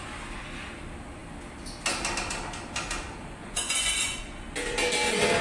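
A spoon scraping and stirring in a wide stainless-steel pan of rice, then a large stainless-steel lid clattering and ringing as it is handled and set on the pan, loudest near the end.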